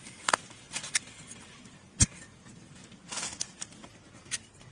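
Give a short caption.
Kumquats being picked from the bush: irregular sharp snaps and clicks of stems breaking, with leaves rustling.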